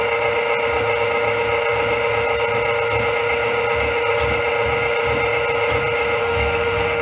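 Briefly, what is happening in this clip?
Electric drain-snake machine running steadily, its spinning cable being fed down a toilet drain line to clear a blockage.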